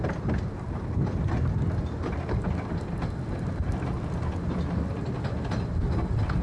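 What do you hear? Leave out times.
Miniature-railway passenger coach on 15-inch gauge track rolling along: a steady low rumble with scattered clicks and knocks from the wheels over rail joints and pointwork.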